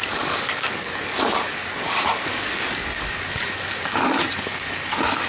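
People slurping kalguksu noodles from steel bowls: about five short slurps a second or so apart, with a few light clicks in between.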